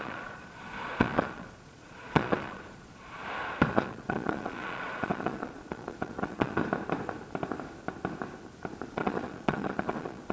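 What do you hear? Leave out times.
Aerial firework shells bursting in quick, irregular succession.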